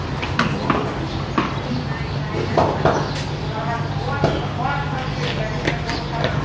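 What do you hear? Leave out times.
Light knocks through a game of backyard cricket.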